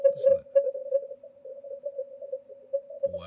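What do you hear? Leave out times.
A digital-mode signal coming through a Yaesu FTdx5000MP ham receiver set for CW, heard as one steady warbling tone that chops rapidly up and down in level.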